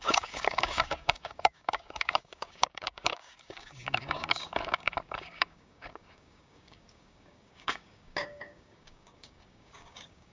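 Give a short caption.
Irregular metal clicks and clinks of brake pads and their spring clips being pushed into a VW Golf Mk7's front brake caliper carrier by hand.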